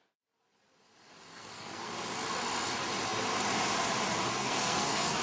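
Road traffic on a city street, with a bus driving past. It fades in from silence over the first couple of seconds, then runs at a steady level.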